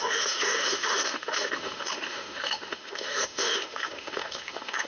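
A person chewing microwave-warmed smoked pork belly close to the microphone: wet mouth smacks and irregular sharp clicks, several a second.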